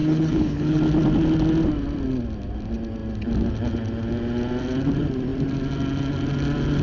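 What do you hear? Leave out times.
Rotax 125 Junior Max two-stroke single-cylinder kart engine at racing speed.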